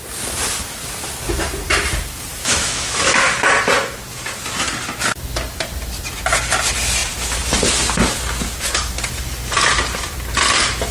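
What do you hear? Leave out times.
A plastic hard hat and its clip-on headlamp being handled: an irregular run of clicks, taps and rustles from the shell, suspension and lamp.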